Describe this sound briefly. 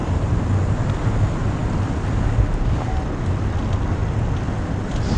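Wind buffeting the microphone while cycling: a steady, low rushing noise.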